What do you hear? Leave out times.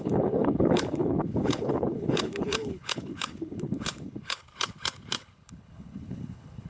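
Electric airsoft rifle firing BBs one shot at a time.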